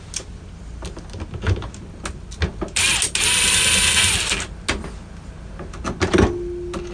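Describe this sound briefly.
Small clicks, ticks and taps of hand work on a chainsaw's ignition parts.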